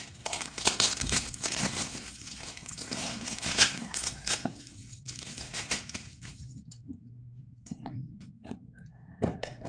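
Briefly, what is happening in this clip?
Brown packing tape being peeled and torn away from the seal around a jar's lid, a crackling tearing noise in several long pulls.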